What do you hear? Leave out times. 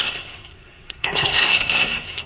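A steel jack handle, used as a fire poker, scraping and raking wood ash inside the steel firebox of a homemade wood stove.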